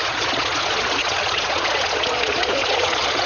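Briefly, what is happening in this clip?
Shallow, sandy stream water running and trickling close by, a steady rushing sound.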